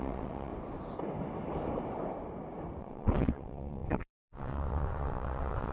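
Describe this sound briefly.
Breaking surf and wash with wind buffeting the microphone, a steady low rushing noise.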